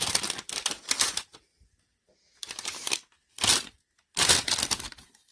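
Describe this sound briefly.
A patterned paper gift bag crinkling and rustling as it is opened and a ball of yarn is pulled out.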